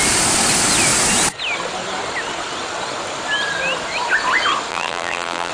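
A small stream rushing over rocks, cutting off abruptly about a second in. Softer flowing water follows, with many birds chirping and whistling.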